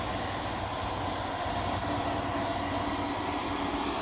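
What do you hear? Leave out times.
Kubota DC-70 rice combine harvester's diesel engine running steadily.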